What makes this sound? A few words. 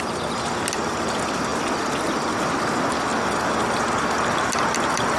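bird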